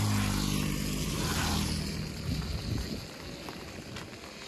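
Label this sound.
vehicle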